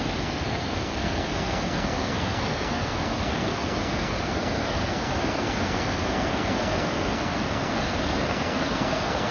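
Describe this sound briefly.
Düden Waterfall: a steady, unbroken rush of falling water.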